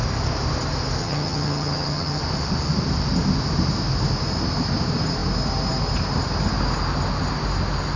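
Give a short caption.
Night chorus of crickets and other insects: a steady high trill with a fast, evenly pulsing note running through it, over a low steady hum.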